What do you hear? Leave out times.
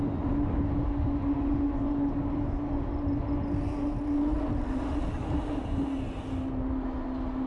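Wind rushing over the microphone of a camera on a moving bicycle at about 13 mph.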